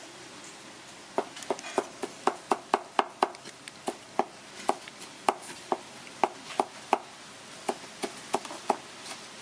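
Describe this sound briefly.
Chef's knife cutting red chilies into thin strips on a cutting board, each stroke a sharp tap of the blade on the board.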